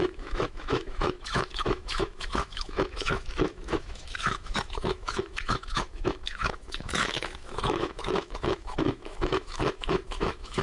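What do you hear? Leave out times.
Close-miked biting and chewing of freezer frost.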